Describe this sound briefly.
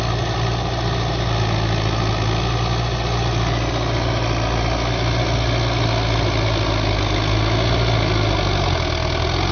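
Diesel tractor engine running steadily as it pulls a mounted disc plough through wet soil, with a strong low hum.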